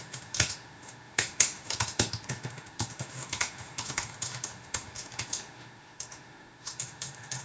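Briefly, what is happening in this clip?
Typing on a computer keyboard: a run of quick, irregular keystrokes with brief pauses.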